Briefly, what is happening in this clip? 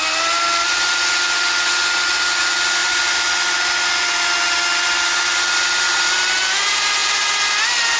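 Husqvarna 36V cordless chainsaw running with no load at about three-quarter throttle.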